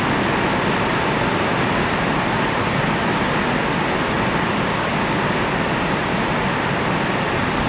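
Steady rushing background noise, even across low and high pitches, with no distinct knocks or tones: the room and air noise of a large gym hall.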